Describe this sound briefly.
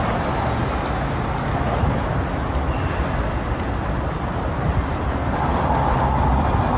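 City street traffic: a steady wash of passing cars and other vehicles.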